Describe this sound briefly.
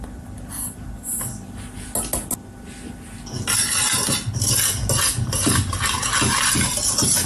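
Wire whisk stirring dry almond flour, powdered sugar and cocoa powder in a stainless steel bowl.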